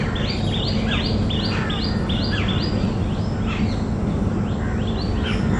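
Small birds calling: a short, high, falling chirp repeated about three times a second, with other scattered bird calls around it, over a steady low hum.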